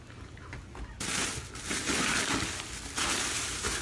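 Plastic shopping bag rustling and crinkling as items are rummaged through. It starts suddenly about a second in and keeps going.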